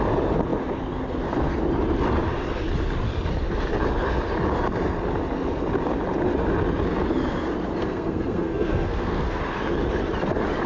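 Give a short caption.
Steady wind rushing over the microphone, mixed with a Onewheel's tyre rolling fast over a dirt trail.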